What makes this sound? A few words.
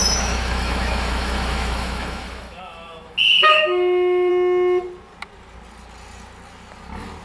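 diesel railcar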